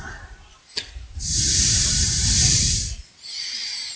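A person's breath blowing on a close microphone: a long hissing exhale with a low rumble for about two seconds, then a softer breath near the end. A sharp click comes just before it, about a second in.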